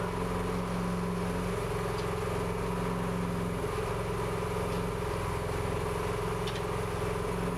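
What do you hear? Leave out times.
A small engine running steadily at a constant speed, its steady drone unbroken throughout, with a few faint knocks and scrapes over it.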